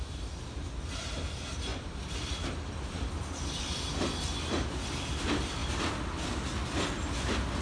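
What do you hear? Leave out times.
Soviet VL11M two-section freight electric locomotive and its freight train approaching and passing close. The low rumble grows louder.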